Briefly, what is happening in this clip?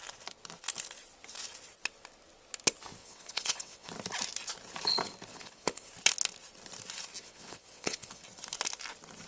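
Blocks of crunchy gym chalk crushed and crumbled between the fingers: a dense, irregular run of crisp crunches and crackles as the blocks break and the crumbs grind together.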